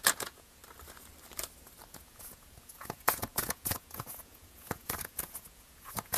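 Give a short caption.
Tarot cards being shuffled and handled.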